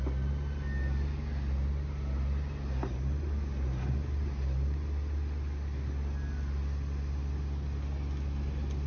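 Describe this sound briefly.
Heavy diesel construction machinery running steadily at a deep, even pitch, with a few light knocks and clanks over it.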